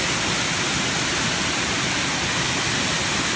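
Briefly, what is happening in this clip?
Waterfall pouring down a rock face into a shallow rocky pool: a steady, even rush of falling water.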